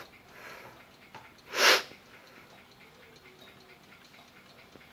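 Brass ship's bulkhead clock by N.V. Observator Rotterdam ticking faintly and steadily. A short, noisy breath close to the microphone comes about two seconds in and is the loudest sound, with a weaker one at the very start.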